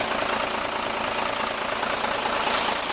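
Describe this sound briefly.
Mitsubishi 6D16 inline-six turbo diesel idling steadily.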